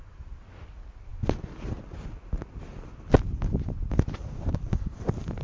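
Spatula knocking and scraping against a wok while a big heap of fried noodles is stirred and turned. There is a sharp clack about one and a half seconds in and a louder one just before the middle, with lighter irregular taps between.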